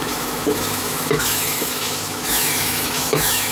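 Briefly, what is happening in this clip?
A metal spoon stirring mashed turnip, spinach and fenugreek saag into a hot tadka in a steel pan.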